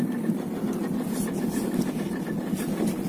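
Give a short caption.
Boat engine idling steadily, with a few faint clicks and knocks now and then.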